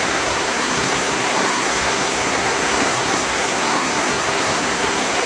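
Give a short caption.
Running water, a steady rush with no break.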